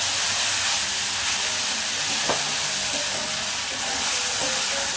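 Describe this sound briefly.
Okra and spice paste sizzling in hot mustard oil in an aluminium kadai, stirred and scraped with a metal spatula, with a couple of sharp knocks of the spatula against the pan.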